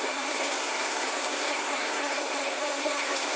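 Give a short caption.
Electric stand mixer running steadily at speed, its beaters working through creamed butter and sugar as the eggs are beaten in one at a time.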